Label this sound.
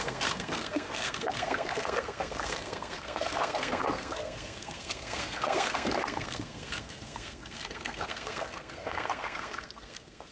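water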